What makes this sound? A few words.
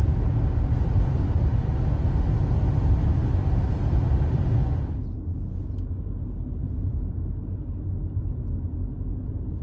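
car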